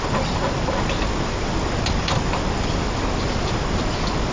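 A few faint clicks from a hand tool running down the cylinder head cover bolts on a Yamaha F50 four-stroke outboard, over a steady high-pitched background hiss.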